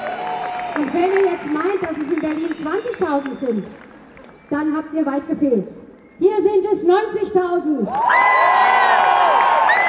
speaker announcing numbers of anti nuke protesters in germany. 90000 in berlin, the numbers laters rise up to 120000